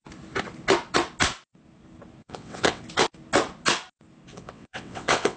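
Plastic vegetable dicer's lid pressed down repeatedly, forcing tomato through the grid blade. About a dozen sharp plastic clacks with a wet crunch, in three quick runs.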